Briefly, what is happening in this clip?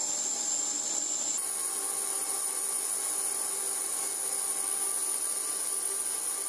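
Steady drone of factory machinery running, with a constant high-pitched whine over a lower hum.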